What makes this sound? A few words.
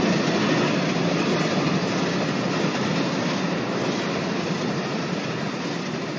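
horn and noise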